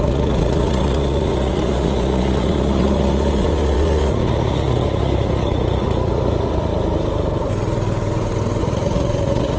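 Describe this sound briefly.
A DuroMax 208cc single-cylinder four-stroke engine drives a minibike through a centrifugal clutch while it is ridden. The engine note climbs and drops several times as the throttle is opened and eased off.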